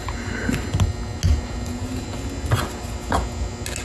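Small metal clicks as a retaining clip is fitted onto the pivot bolt of a Shimano Santé rear derailleur with needle-nose pliers. There are about five sharp clicks, the loudest about one and a half seconds in.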